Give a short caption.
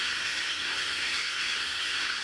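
Steady wind rush over a helmet-mounted camera at road speed, with the note of a Yamaha YZ450F single-cylinder four-stroke dirt-bike engine running underneath and rising and falling slightly in pitch.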